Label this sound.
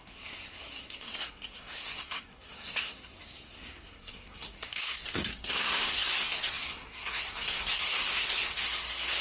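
plastic wrap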